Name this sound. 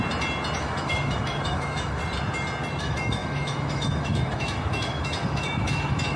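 train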